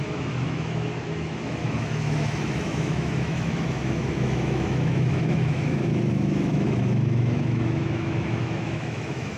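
Low, continuous mechanical hum and rumble that swells louder a little past the middle and then eases back.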